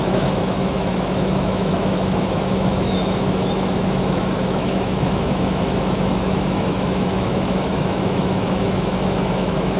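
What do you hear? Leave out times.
Steady running noise of a commercial kitchen's stove and ventilation.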